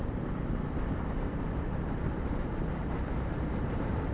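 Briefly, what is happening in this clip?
Motorcycle riding noise from a Bajaj Avenger 150 on the move: a steady rush of wind over the microphone, with the low hum of the engine underneath.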